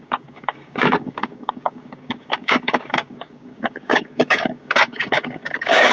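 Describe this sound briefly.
Clear plastic toy packaging being handled and pried open.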